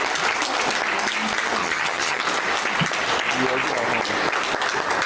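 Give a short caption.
A church congregation applauding steadily for a long stretch.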